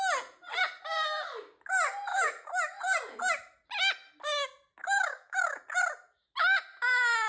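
Amazon parrot giving a quick run of short, high calls, about two a second, each rising then falling in pitch, with two longer drawn-out calls, one a little over half a second in and one near the end.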